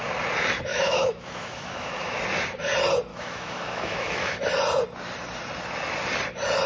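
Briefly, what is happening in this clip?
A person blowing hard through the mouth onto wet acrylic pour paint to push it out into a bloom.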